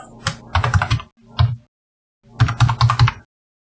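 Computer keyboard keystrokes as a password is typed, in a few short runs of key presses that stop about three and a half seconds in.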